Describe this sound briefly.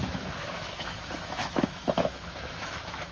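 Off-road 4x4 engine running at low revs.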